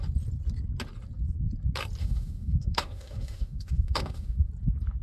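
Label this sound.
knocks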